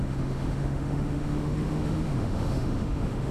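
Kawasaki ZX1000's inline-four engine running steadily at road speed under a thick rush of wind noise. The engine note drops a little about two seconds in.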